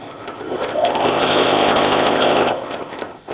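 Domestic electric sewing machine stitching lace onto fabric: it speeds up about half a second in, runs steadily for under two seconds, and stops, with two short clicks after it.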